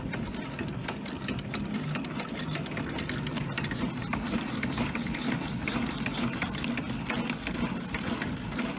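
Hand-cranked antique blacksmith's post drill running steadily, its gears turning with a rapid clatter of ticks as its spade bit bores a 2.5-inch hole through a rough-sawn board.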